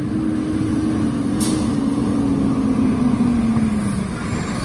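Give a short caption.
Kenworth side-loader garbage truck's diesel engine running steadily.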